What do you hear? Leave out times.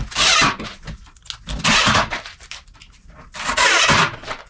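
Wooden thunks, knocks and scrapes as cabinet panels are fitted and tapped into place, coming in short irregular bursts.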